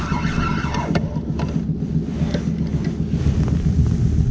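Small outboard motor running steadily at trolling speed, a low even hum, with a few faint clicks over it.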